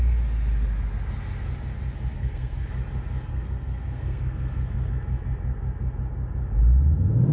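2020 Ford Mustang GT's 5.0-litre V8 with the active exhaust set to Sport mode, idling steadily, then revved up sharply about six and a half seconds in.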